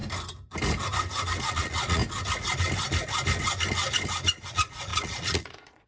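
Hacksaw cutting through a metal toilet flange bolt clamped in a vise, in rapid, regular back-and-forth strokes with a short break about half a second in. The sawing stops about a second before the end, followed by a brief knock.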